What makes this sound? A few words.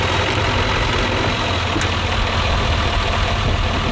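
truck engine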